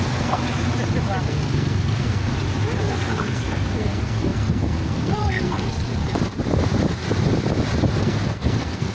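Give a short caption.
Small tuk-tuk engine running under way.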